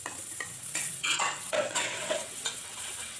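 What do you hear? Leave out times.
Metal spatula scraping and knocking against a metal kadai as a brinjal curry is stirred.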